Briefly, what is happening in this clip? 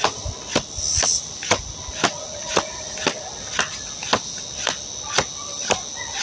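A deck of tarot cards being overhand-shuffled by hand.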